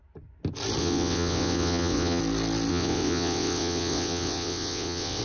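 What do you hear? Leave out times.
Cordless electric ratchet running as it backs out the bolts of a roof grab handle.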